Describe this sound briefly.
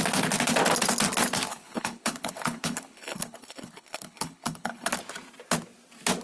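Rapid tapping and clicking from hands working fast on a hard surface.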